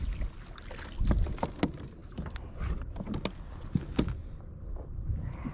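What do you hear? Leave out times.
Irregular clicks, knocks and small metallic rattles of fishing gear being handled on a kayak.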